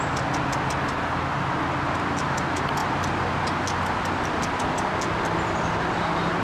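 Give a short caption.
North American beaver gnawing and chewing a branch at the water's edge.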